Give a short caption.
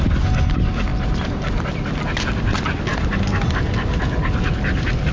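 Pit bull panting, with a steady noisy background and many short clicks.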